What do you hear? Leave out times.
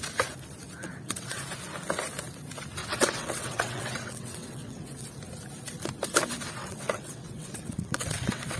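Hands crumbling lumps of grainy red dirt, with sharp crackles and grains pattering onto the wet tub bottom.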